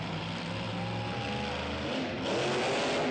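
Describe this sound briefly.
Monster truck engine running with a steady low rumble.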